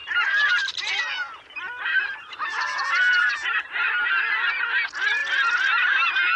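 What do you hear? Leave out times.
A flock of birds calling, many honking calls overlapping in a continuous chorus.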